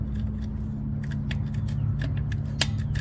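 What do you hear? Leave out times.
A utility knife sawing through a damaged rubber tire valve stem held in pliers: a run of small sharp clicks and scrapes of blade on rubber and the steel rim.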